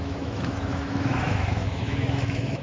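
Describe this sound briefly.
Engine of a multi-axle heavy-haul transporter running steadily as it moves slowly under load, a constant low hum with a steady tone.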